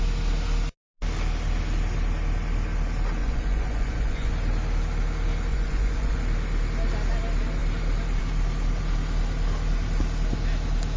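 Heavy diesel engine running steadily at idle, a low pulsing hum. The sound cuts out completely for a moment about a second in.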